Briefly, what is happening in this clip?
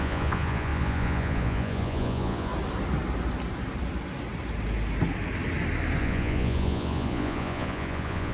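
Road traffic at a junction.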